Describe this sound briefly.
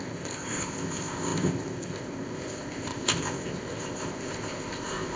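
Sharp fillet knife slicing a white bass fillet away from the rib cage on a plastic cutting board: faint cutting and scraping with a few light clicks.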